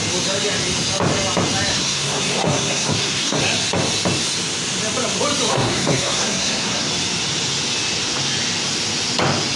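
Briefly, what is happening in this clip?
Butcher's cleaver chopping mutton on a wooden stump block.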